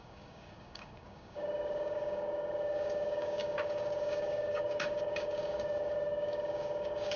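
Electric departure bell ringing continuously, starting abruptly about one and a half seconds in and holding steady, with a couple of sharp clicks over it.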